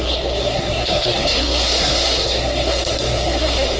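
A few faint keystrokes on a computer keyboard, about a second in and again just past three seconds, over a steady low room hum.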